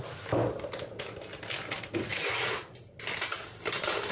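A vanilla sachet crinkling and rustling as it is torn open and emptied into a stainless steel mixing bowl, with a sharp knock at the start and another about half a second in.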